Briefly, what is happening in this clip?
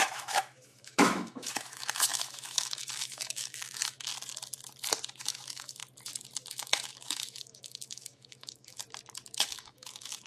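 SP Game Used hockey card pack wrappers being torn open and crinkled by hand, a string of irregular crackling rips and rustles, over a faint steady low hum.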